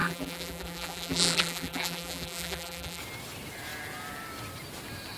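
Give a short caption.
Piebald pony trotting on grass, its hoofbeats soft and muffled by the turf.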